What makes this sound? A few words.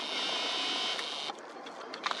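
camera lens motor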